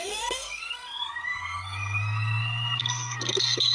Sound effects > Other mechanisms, engines, machines
1TB Seagate HDD Startup Sound
The sound of my 1 TB of Seagate HDD Starting up. Recorded from my phone TECNO SPARK 20C.